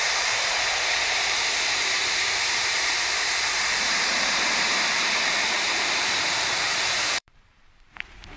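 Analog TV static: a steady hiss that cuts off suddenly about seven and a half seconds in. A few faint soft notes and light ticks follow near the end.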